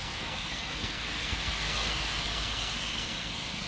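Steady street background noise: a low traffic-like rumble with a hiss over it.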